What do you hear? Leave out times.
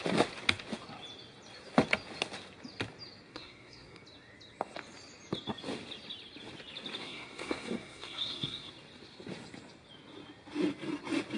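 Sticks and dry brush rustling, cracking and knocking as thin saplings are cut with a hatchet and the poles handled and dropped onto a pile.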